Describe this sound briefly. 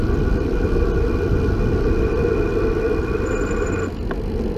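Wind rushing over the microphone and tyre noise from a recumbent trike rolling along a road at speed, with a steady thin whine above it and scattered short knocks from bumps in the road.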